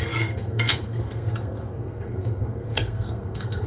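Metal spoon scraping and clinking against a glass plate while scooping fried rice: a short scrape at the start, then single sharp clinks about a second in and near three seconds, over a low steady hum.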